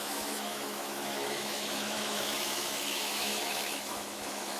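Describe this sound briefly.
Pressure washer running steadily, its motor humming under the hiss of the water jet blasting cobwebs off timber cladding.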